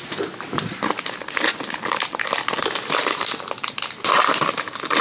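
A foil trading-card pack crinkling as it is handled and torn open by hand, with two louder rips near the end.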